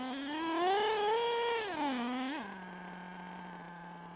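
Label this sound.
RC car engine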